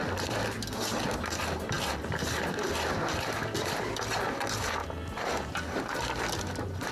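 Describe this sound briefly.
Hand tossing and squeezing raw shredded cabbage, carrot and sweet pepper in a metal bowl: a dense, crisp rustling and crunching with small irregular clicks and knocks against the bowl.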